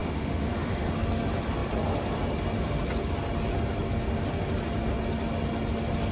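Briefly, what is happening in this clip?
Steady low rumble of a vehicle interior with a constant hum.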